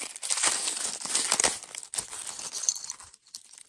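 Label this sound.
plastic wrapper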